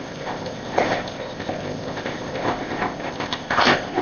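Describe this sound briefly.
Chopped red chili sizzling in hot oil in a nonstick frying pan, stirred with a spatula.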